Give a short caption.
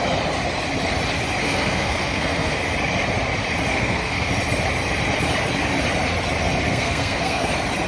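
Southern Class 377 electric multiple-unit trains passing close by, their wheels running and clattering over the rails.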